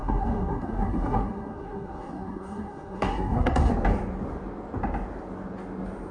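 Frying pan moved and rocked on a gas hob's metal grate to spread the egg, giving light knocks and scrapes, loudest about three seconds in, over a steady low hum.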